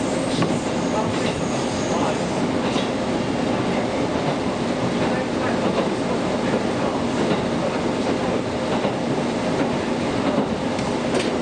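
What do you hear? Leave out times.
KiHa 200 diesel railcar running at steady speed, heard from inside the passenger cabin: a steady rumble of wheels on rail with a low hum and faint clicks now and then.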